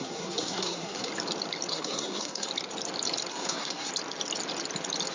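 A small trickle of water runs down a rock face and splashes onto pebbles. It makes a steady trickling, dotted with many tiny droplet splashes.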